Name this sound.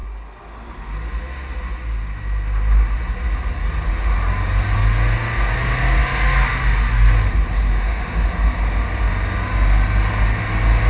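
vehicle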